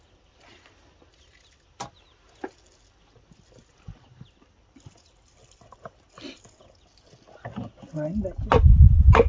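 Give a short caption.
Wooden mallet striking a chisel to cut a mortise in a timber beam.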